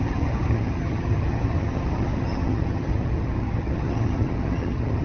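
Freight train of enclosed autorack cars rolling past at steady speed: a continuous, even rumble of steel wheels on rail.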